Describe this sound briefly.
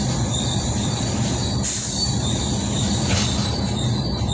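Adapazarı Express passenger train heard from inside a carriage, its wheels running on the rails with a steady rumble and a thin high whine over it.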